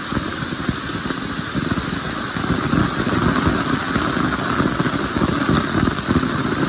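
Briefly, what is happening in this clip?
Heavy rain falling steadily, a dense, even hiss of drops with no break.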